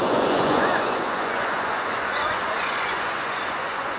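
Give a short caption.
Sea waves breaking on the shore.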